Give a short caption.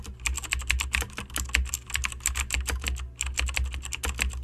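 Rapid, irregular clicking like typing on a computer keyboard, over a low steady hum, with a brief high tone as it begins.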